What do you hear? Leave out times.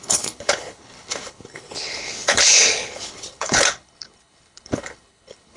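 Scattered clicks, knocks and light rattles of plastic fire-alarm devices, a pull station and a horn strobe, being picked up and moved by hand.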